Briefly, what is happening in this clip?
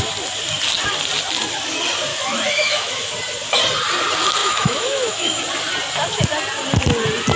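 Indistinct voices calling and water sloshing and splashing.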